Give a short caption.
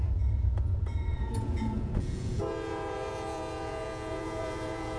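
CSX diesel freight locomotives passing close at a grade crossing.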